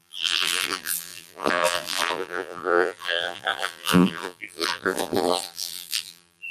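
Pages of a large hardcover picture book being turned and handled close to the microphone: paper rustling and crackling in an irregular run of bursts.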